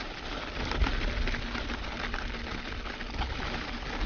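Mountain bike rolling and bumping down a packed-snow trail: tyre noise on the snow with many small rattles and knocks from the bike, over a low rumble.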